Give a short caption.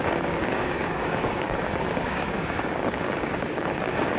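Steady hiss and patter of rain, over the low hum of a Boeing 787 jet airliner's engines at taxi power.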